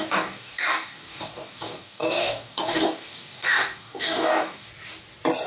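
A metal spoon stirring cooked pumpkin pieces in a steel kadhai, scraping against the pan in about ten short strokes.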